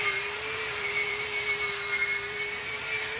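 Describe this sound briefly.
Angle grinder fitted with a wire wheel, brushing slag and spatter off flux-core weld beads on steel plate.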